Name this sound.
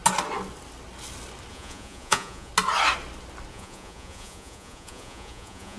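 frying pan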